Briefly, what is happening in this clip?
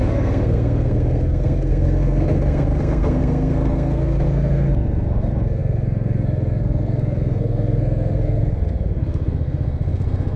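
Royal Enfield Meteor 350's single-cylinder engine running steadily on the move.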